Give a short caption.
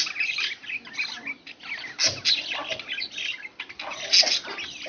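Budgerigars chattering and warbling without pause, full of quick sharp chirps and squawks.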